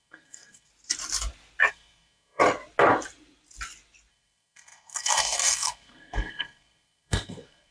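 Knife crunching through a raw Vidalia onion on a plastic cutting board: a handful of separate quiet crunches and knocks, with a short rustle of dry onion skin around the middle.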